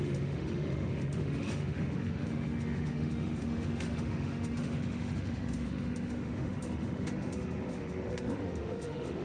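Many motorcycle engines running together in slow street traffic: a loud, steady low rumble with a few held engine tones.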